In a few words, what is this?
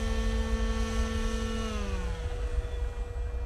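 model aircraft motor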